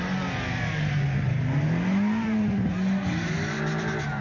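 Car engine revving at a street car show, its pitch rising and falling several times over the noise of the lined-up crowd.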